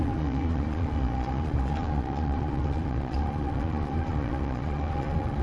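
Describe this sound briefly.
Faulty ceiling air-conditioning unit of an E233-3000-series commuter car (MoHa E232-3011) giving a steady droning hum with a higher whine over it, against the low rumble of the running train.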